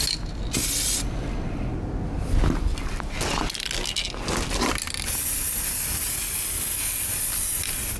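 Aerosol spray-paint can hissing in two short bursts, then footsteps crunching on gravel, then one long spray of about three seconds and a brief last burst.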